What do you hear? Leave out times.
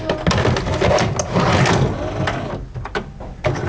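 Video cassette recorder's loading mechanism whirring and clicking as a tape is put in.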